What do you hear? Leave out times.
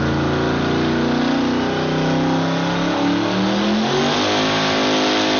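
Twin-turbo 427 cubic inch LS V8 on race pipes, running a full-throttle pull on a chassis dyno: revs climb with a rising turbo whistle.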